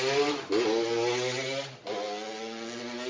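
Motocross bike engine revving hard as the bike accelerates, its pitch rising in three pulls with brief breaks about a half and two seconds in, then dropping away near the end as the bike moves off.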